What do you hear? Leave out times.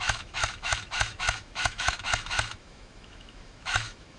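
Airsoft gun firing in rapid strings of shots, several bursts of evenly spaced sharp clicks.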